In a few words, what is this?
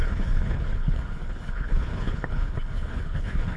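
boat wind noise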